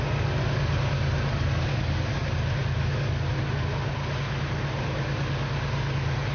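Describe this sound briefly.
Diesel locomotive hauling a train towards the listener.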